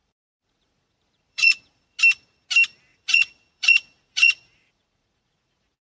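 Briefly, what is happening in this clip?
Grey francolin calling.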